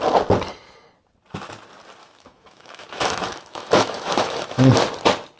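Plastic bags full of small plastic bricks crinkling and rustling as they are handled and pushed into a cardboard box. The crinkling comes in irregular bursts, with light knocks and clicks from the bricks, and is busiest in the second half.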